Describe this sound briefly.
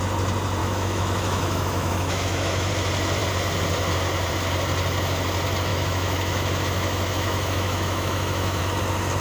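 Tractor-driven thresher running steadily while crop stalks are fed into it: the Al-Ghazi tractor's diesel engine and the thresher's drum make a continuous low drone with a steady hum.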